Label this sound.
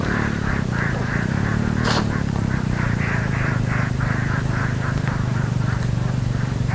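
animal calls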